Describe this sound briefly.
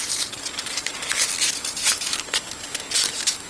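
A sheet of origami paper being folded and creased by hand.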